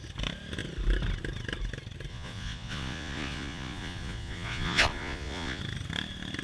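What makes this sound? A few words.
dirt bike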